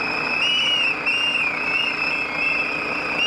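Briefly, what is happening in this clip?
Many protest whistles blown at once: a continuous shrill, warbling chorus of whistles over a steady rush of crowd and outdoor noise.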